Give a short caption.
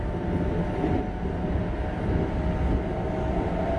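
Running noise inside a Keikyu 1500 series motor car with Mitsubishi GTO-VVVF control.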